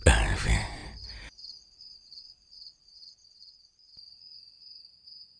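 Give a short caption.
Crickets chirping steadily in a high, evenly pulsing trill through the night.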